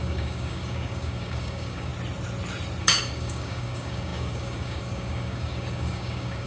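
A utensil scraping once against a bowl of macaroni about three seconds in, over a steady low room hum.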